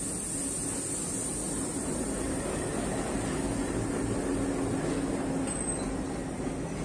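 Indian Railways WDM-class diesel locomotive and its passenger coaches rolling slowly past: a steady engine drone with the rumble and rattle of wheels on the rails.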